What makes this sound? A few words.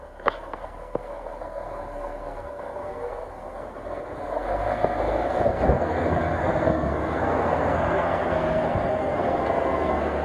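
truck engine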